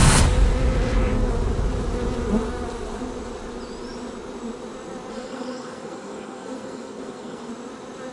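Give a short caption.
Honeybees buzzing around a hive, a steady many-winged drone that rises and falls in strength.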